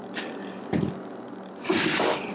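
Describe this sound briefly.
Scattered light clicks and knocks from handling a paint sprayer's gun and controls.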